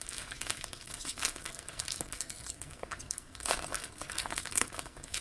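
Foil wrapper of a trading-card pack crinkling as hands work it open, a run of irregular crackles with a few louder crinkles about three and a half seconds in and near the end.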